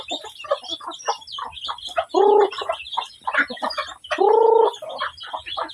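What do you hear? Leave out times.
A flock of chickens clucking and calling as they feed on scattered grain.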